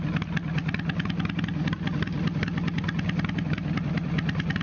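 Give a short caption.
Twin-cylinder engine of a 1983 Yardman MTD garden tractor running steadily as the tractor drives along.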